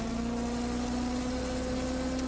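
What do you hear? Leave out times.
Ford 8N tractor's four-cylinder flathead engine running steadily under load while it pulls a PTO-driven rotary brush hog mower through tall grass, heard close up from the mower.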